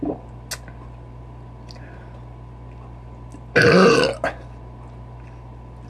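A man's single loud belch, lasting about half a second, about four seconds in, brought up from the carbonated malt liquor he has been gulping. A couple of faint short clicks come before it, near the start.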